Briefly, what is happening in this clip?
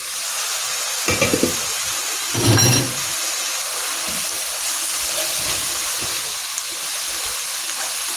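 Chopped fresh greens sizzling in butter in a frying pan as they wilt.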